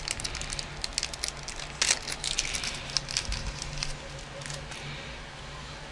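Thin plastic card sleeves crinkling and rustling as one is pulled from its plastic pack, a run of quick crackles and clicks, loudest about two seconds in, dying away after about four seconds.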